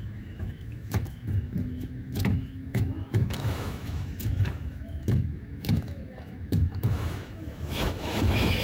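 Scattered faint clicks and light knocks at irregular spacing, with a hiss that rises near the end.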